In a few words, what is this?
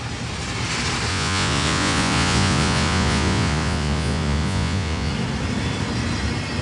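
freight train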